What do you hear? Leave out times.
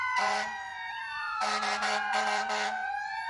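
Several fire engine sirens wailing at once, their rising and falling pitches overlapping and growing louder as the trucks approach.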